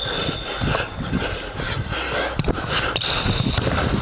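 Basketball being dribbled on a hardwood gym floor, with sharp repeated bounces and a long high sneaker squeak that drops out early and returns about three seconds in.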